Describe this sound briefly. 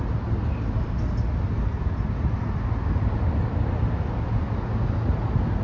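Steady low rumble of road traffic crossing the Brooklyn Bridge, heard as a continuous noise.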